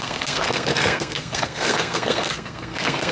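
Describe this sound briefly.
Soft, irregular crinkling and rustling as a cross-stitch project is handled, a stream of small crackles with no steady rhythm.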